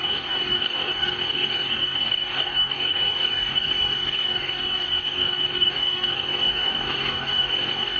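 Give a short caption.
Laser fabric cutting machine running, with a steady high-pitched whine over a constant machine hum.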